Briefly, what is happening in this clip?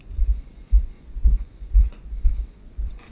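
Metal clanks and clicks of the steel latches on a tipper truck body's tailgate and drop sides being worked, several sharp knocks spread out over the stretch.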